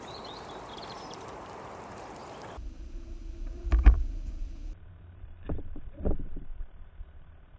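Steady outdoor water-and-air noise with a few faint chirps, then, about two and a half seconds in, muffled underwater sound: a low rumble with three sharp knocks, the loudest about three and a half seconds in, as trout strike at small hookless crankbait lures.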